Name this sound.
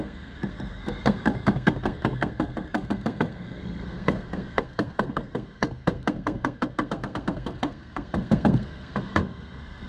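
tapping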